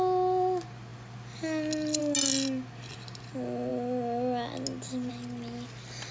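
A person humming a slow run of held notes, about a second each, stepping gradually lower, with a brief clatter about two and a half seconds in.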